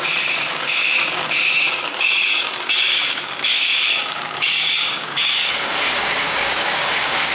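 A model train bell ringing in an even run of about eight strokes, roughly one and a half a second, stopping about five seconds in, over the steady rolling rumble of O gauge trains running on the track.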